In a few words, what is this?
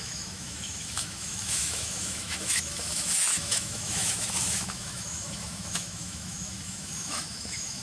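insect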